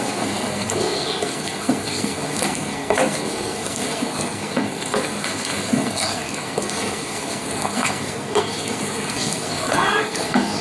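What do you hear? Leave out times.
Wooden spoon stirring cluster beans into a sizzling mutton masala in an aluminium pressure cooker: a steady frying sizzle with irregular sharp knocks of the spoon against the pot.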